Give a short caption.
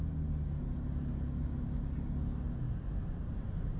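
Toyota pickup truck driving at a steady speed, heard from inside the cab: a steady low engine hum over tyre and road noise.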